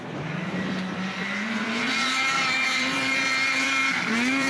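Ski-Doo REV snowmobile's two-stroke engine revving hard as the sled accelerates, its pitch rising over the first two seconds and then holding high, with a brief dip about four seconds in before it climbs again. The freshly swapped-in motor pulls cleanly and screams.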